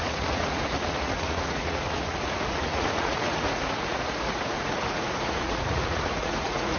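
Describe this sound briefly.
Rain falling steadily, splashing on soaked, puddled ground.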